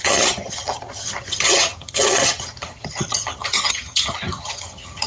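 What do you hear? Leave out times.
Close-miked eating of Korean beef-bone soup with noodles.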